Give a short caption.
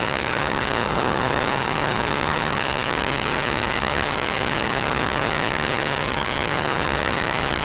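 FPV racing quadcopter's motors and propellers heard from its onboard camera: a loud, steady rushing noise with a faint whine that wavers up and down in pitch.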